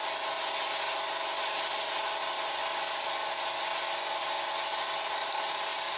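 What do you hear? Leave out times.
Airbrush spraying paint: a steady hiss of air and paint, over the steady hum of its compressor running.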